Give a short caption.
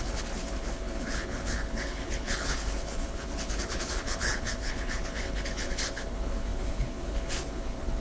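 Watercolor brush stroking on watercolor paper, a soft irregular brushing with small taps, over a faint steady hum.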